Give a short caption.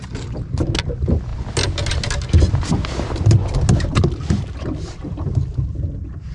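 Clatter and knocks of a freshly caught yellowback sea bream and tackle being handled on the deck of a small wooden boat, over a steady low rumble.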